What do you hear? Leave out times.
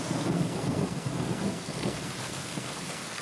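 Steady rain falling in a summer thunderstorm, a constant hiss of drops.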